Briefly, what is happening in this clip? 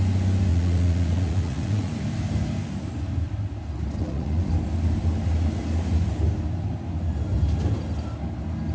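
Mercedes-Benz OC500RF 2542 coach engine running under load, heard from inside the cabin.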